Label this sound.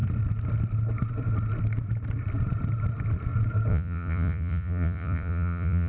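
mountain bike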